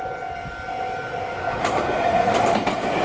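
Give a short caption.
A red Meitetsu electric train passes close by with wheels clattering over the rail joints, its motor whine rising in pitch as it goes. After a brief cut, a Japanese level-crossing alarm rings steadily.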